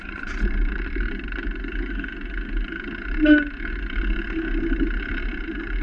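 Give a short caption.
Mountain bike riding fast down a dirt singletrack, heard from a camera on the bike or rider: a steady rumble of wind on the microphone and tyres on dirt.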